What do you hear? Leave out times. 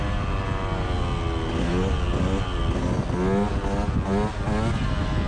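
Dirt bike engine revving up and falling back again and again while being ridden.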